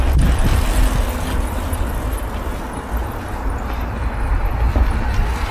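Low rumble of passing road traffic, with a slight swell near the end.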